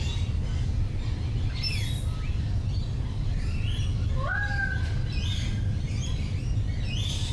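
Many small birds chirping faintly, short calls scattered all through, over a steady low rumble. About halfway through, one longer call rises and then holds its pitch for about half a second.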